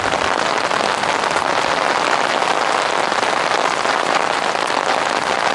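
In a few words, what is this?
rain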